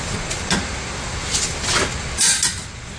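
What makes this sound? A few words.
socket wrench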